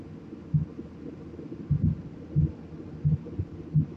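Several faint, low, muffled thumps at irregular intervals, like light knocks or handling bumps, with no motor running.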